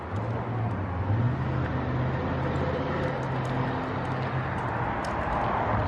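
Child's bicycle with plastic training wheels rolling and grinding over rough asphalt, a steady low rumble that gets louder about five seconds in.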